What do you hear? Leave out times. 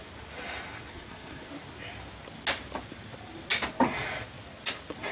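A pen-like stylus scratching lines into a green leaf on a wooden board: short rasping strokes.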